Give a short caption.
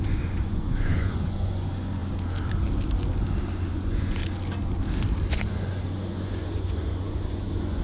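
An engine running steadily with an even low hum, with scattered short clicks and scrapes over it.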